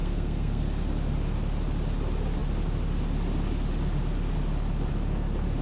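Sherp amphibious ATV's diesel engine running steadily, a loud low hum heard from inside its cab.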